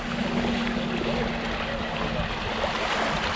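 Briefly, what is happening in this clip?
Small waves lapping and washing on a sandy shore at the water's edge, with wind noise on the microphone.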